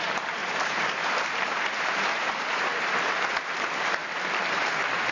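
A large audience applauding: many hands clapping at once, dense and even.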